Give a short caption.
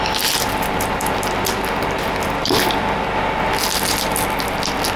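Fingertips pressing dimples into soft, risen focaccia dough in a baking tray: faint, soft squishing presses again and again.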